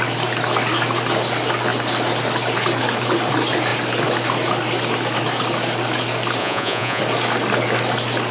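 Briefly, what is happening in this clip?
Water and air running steadily through an aquaponics grow bed's loop-siphon drain into a clear braided hose. The siphon is drawing air but not breaking, because the pump's flow keeps refilling the bed. A steady low hum runs underneath.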